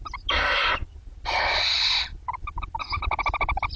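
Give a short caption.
Young barn owl chicks begging while the adult feeds them.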